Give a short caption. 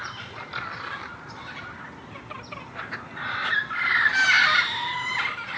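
Amazon parrots calling loudly in harsh, squawking bouts.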